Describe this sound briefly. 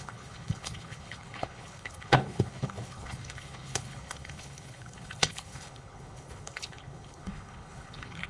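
Kitchen work sounds.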